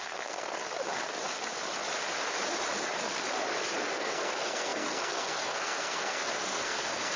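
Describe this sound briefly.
Skis sliding down a groomed snow slope.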